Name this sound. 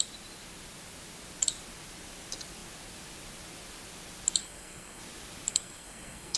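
computer mouse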